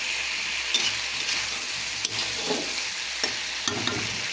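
Spiced potato cubes with capsicum and tomato sizzling in hot oil in a kadai as a spatula stirs and scrapes them: the slow sauté (kosha) stage of a potato curry. A few sharp knocks of the spatula against the pan stand out over the steady sizzle.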